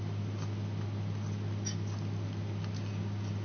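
Close-up chewing of fried chicken: a few soft, wet mouth clicks and smacks over a steady low electrical hum.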